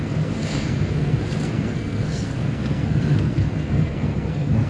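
Steady low rumble of a car driving at highway speed, heard inside the cabin: engine and tyre noise with no speech.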